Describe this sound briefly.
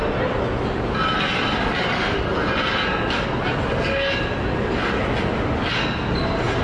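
Orange metal chairs being dragged and scraped across a tiled floor in several short, rattling bursts, over the steady hubbub of a busy indoor food court.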